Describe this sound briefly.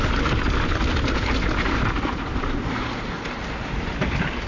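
Downhill mountain bike running fast down a dirt trail: wind rushing over the camera microphone and knobby tyres rolling over dirt and gravel, with frequent rattles and knocks from bumps.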